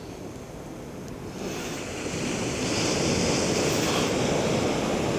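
Seaside wind and surf on a shingle beach: a steady rushing hiss that swells louder about one and a half seconds in and holds.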